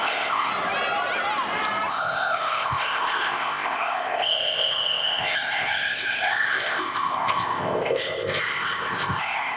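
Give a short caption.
A basketball dribbling on a hardwood gym floor amid many voices talking and shouting, echoing in the hall.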